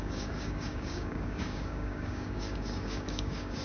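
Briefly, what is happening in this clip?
A hand rubbing a cat's fur.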